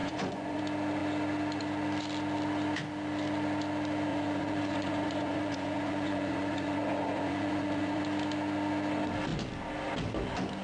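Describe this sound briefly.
Small vertical injection molding machine's hydraulic pump motor running with a steady hum, over light clicks of metal parts being handled.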